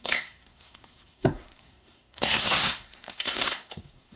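A tarot deck being shuffled by hand: a single knock about one and a half seconds in, then two short bursts of card shuffling.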